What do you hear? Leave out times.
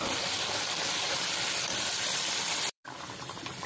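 Spiced masala paste sizzling as it fries in oil in a steel kadhai, being stirred with a steel spoon; it is at the stage of frying until the oil separates.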